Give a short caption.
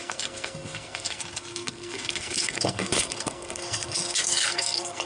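A wet grout sponge scrubbing and wiping freshly grouted porcelain plank tile, with water splashing and dripping, in short irregular strokes: the grout-haze wash-down.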